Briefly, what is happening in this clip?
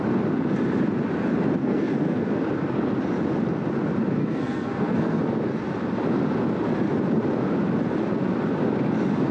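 Steady rush of wind over the microphone and road-bike tyres running on asphalt at about 45–48 km/h, an even low noise without a break.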